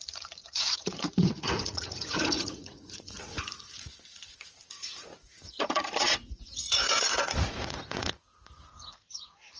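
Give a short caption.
Dishes being washed by hand in a metal basin of water: water splashing and dripping.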